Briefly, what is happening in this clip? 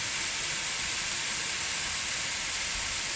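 Farm machinery running steadily, a loud continuous mechanical noise with a strong high hiss over it and no change in pace.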